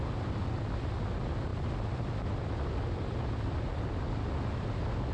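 Steady wind rush and low road rumble from a motorcycle cruising at highway speed, the wind buffeting the microphone.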